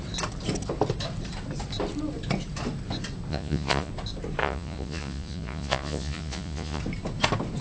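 Plastic chess pieces knocked down on a vinyl board and a chess clock slapped in quick, irregular clacks, the fast pace of blitz play, over a steady murmur of the playing hall.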